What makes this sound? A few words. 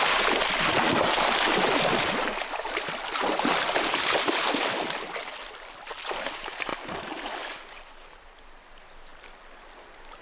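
river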